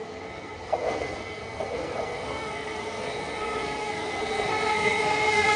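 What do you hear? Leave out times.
JR East E353 series electric train approaching along the track, its running noise growing steadily louder, with a steady high whine laid over the rumble.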